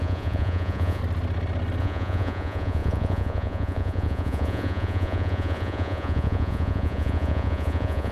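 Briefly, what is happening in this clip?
Honda NC750X DCT motorcycle's 745 cc parallel-twin engine running steadily while riding uphill.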